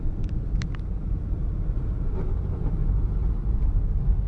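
Steady low road and engine rumble inside a moving car's cabin, with a few short clicks about half a second in.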